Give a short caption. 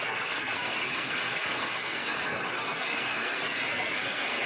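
Gas brazing torch flame hissing steadily as it heats a copper tubing coil.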